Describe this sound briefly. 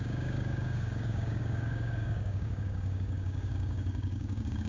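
ATV engine running steadily on a slow trail ride, with small rises and falls in throttle.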